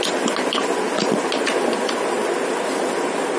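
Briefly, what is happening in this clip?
Glitter slime being poked and pressed with a plastic slime tool: irregular sharp clicks and small pops, over steady background noise.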